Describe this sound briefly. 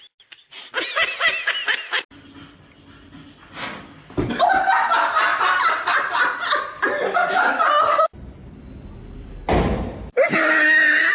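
People laughing in several bursts, with quieter gaps between them. A short rush of noise comes just before the last laugh.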